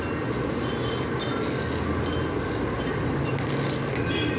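Steady background room noise with a few faint, scattered clinks and taps.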